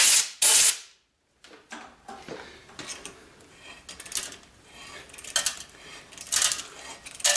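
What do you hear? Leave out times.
Compressed-air blow gun hissing in short blasts to clear cast-iron chips from a hole being tapped.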